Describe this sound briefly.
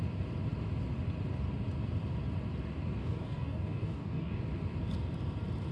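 Steady airliner cabin noise on the descent to landing: the jet engines and the rush of air over the fuselage make an even low rumble, with a faint steady whine over it.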